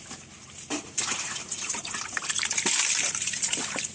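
Seawater splashing and dripping in a shallow rock pool as gloved hands grope among the rocks for fish, with scattered small splashes and one louder splash about three seconds in.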